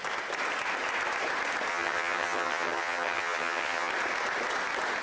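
Audience applauding, many hands clapping at once. It breaks out all at once and holds steady.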